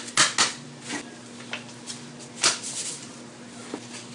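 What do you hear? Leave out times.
Post-it notes being handled and stuck onto clothing.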